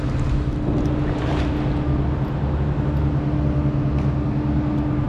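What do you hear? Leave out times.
Steady engine drone.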